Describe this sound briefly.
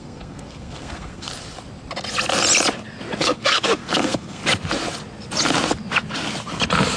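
Dry pine needles and grass scraping and rustling as they are handled and pushed into a hollow log.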